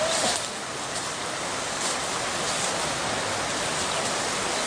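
Steady rushing of running water, an even hiss without a beat.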